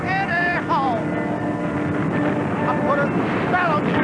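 A steady mechanical drone over a rushing noise, like aircraft engines, with a few short falling whistle-like tones over it.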